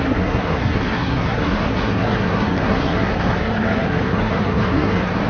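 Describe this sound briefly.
Onboard sound of a sport compact race car lapping at speed: its engine running hard and steady, with heavy wind and road noise, the engine note rising and falling a little through the laps.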